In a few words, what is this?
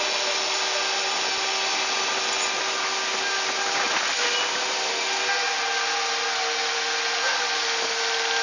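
machine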